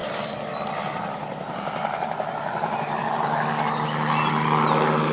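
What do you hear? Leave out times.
VPM M16 gyroplane's engine and propeller running steadily in flight, the sound growing louder as the aircraft approaches.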